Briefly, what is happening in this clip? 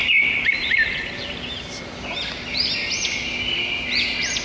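Birds chirping.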